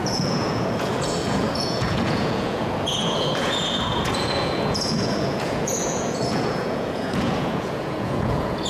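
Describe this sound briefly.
A 40x20 handball rally: the hard rubber ball smacking sharply off the walls and wooden floor with a hall echo, and sneakers squeaking briefly on the court floor as the players turn.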